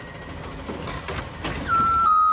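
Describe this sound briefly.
Automated side-loader garbage truck.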